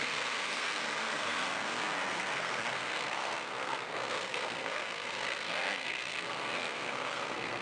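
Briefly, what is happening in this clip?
Several motocross bikes racing together, their engines revving up and down in a loud, continuous mix.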